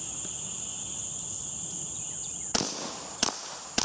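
Suppressed Ruger 10/22 rifle firing subsonic .22 LR: three quick shots about half a second apart, starting about two and a half seconds in. A steady high insect drone sounds underneath.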